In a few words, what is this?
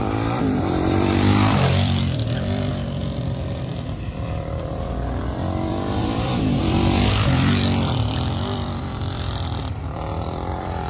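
motorcycle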